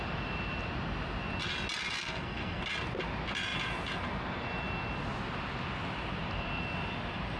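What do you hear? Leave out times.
A calico cat eating wet food from a stainless steel dish.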